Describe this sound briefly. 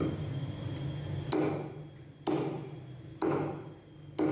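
Heavy meat cleaver chopping mutton on a wooden log chopping block: two light knocks.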